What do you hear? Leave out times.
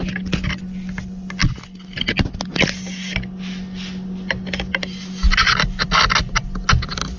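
Handling noises.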